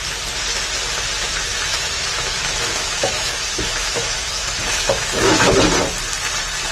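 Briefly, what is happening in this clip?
Bacon lardons and sliced onions sizzling steadily in a non-stick frying pan, stirred with a wooden spatula.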